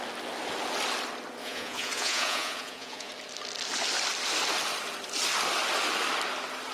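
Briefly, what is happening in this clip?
Waves washing over a shingle beach.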